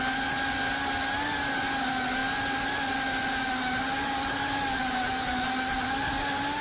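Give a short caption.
Brushless motors and ducted propellers of a GEPRC Cinelog35 FPV cinewhoop drone, heard through the onboard camera: a loud buzzing whine whose pitch follows the throttle.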